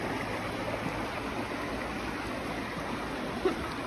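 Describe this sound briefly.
River water rushing steadily over and around rocks, the river running fairly high with spring flow.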